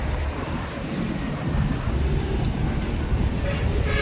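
Steady rumble of city road traffic, cars and motorcycles passing, with a brief higher-pitched tone near the end.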